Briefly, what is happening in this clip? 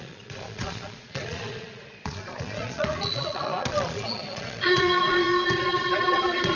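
A basketball bouncing on a sprung indoor hall court under player chatter.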